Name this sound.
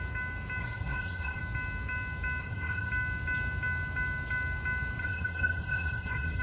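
crossing bell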